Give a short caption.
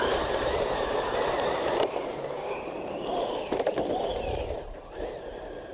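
Electric drive motors and gearing of a 3D-printed 1/12-scale RC tracked dump truck whining, rising and falling in pitch with the throttle, with the tracks rattling over dirt and snow.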